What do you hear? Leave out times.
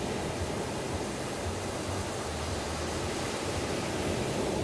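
Ocean surf breaking and washing up onto a sandy beach.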